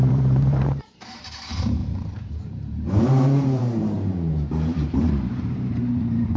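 1972 Toyota Corolla's engine running and revving in a string of short cut-together clips. It runs steadily at first, then rises and falls in pitch several times, and the sound changes abruptly at each cut.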